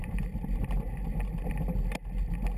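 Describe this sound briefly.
Mountain bike rolling down a rocky trail, heard through a bike-mounted GoPro: a loud steady rumble of tyres on loose stones and wind on the microphone, with frequent rattles and knocks as the bike jolts over rocks.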